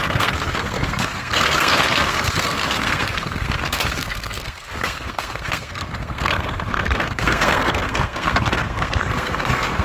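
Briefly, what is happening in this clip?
Road and wind noise of a car driving on a highway, with dense, irregular popping and crackling from fireworks and firecrackers going off all around.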